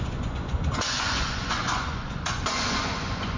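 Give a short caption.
BMX bike being ridden on concrete: tyres rolling, with repeated sharp knocks and thuds from landings and the bike's parts striking the ground.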